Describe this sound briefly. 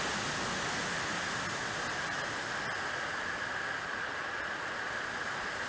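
Loud, steady rush of air over the onboard camera of an RC model Rafale B jet in flight, mixed with its TJ74 turbine running.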